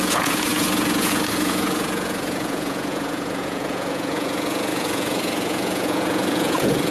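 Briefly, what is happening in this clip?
Nissan TD27ETi 2.7-litre four-cylinder turbo diesel idling steadily.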